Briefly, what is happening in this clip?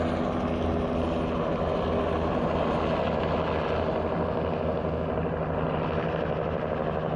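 Three helicopters flying low overhead one after another, their rotor blades and turbine engines running steadily.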